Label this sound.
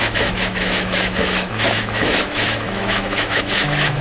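paper towel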